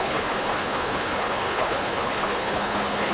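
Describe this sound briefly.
Barbell loaded with bumper plates being lifted from the floor to overhead.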